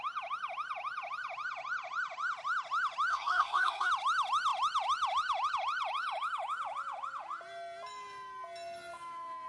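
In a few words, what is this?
siren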